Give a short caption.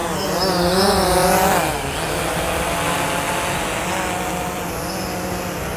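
DJI Phantom quadcopter's propellers buzzing in flight as it carries a fishing bait out.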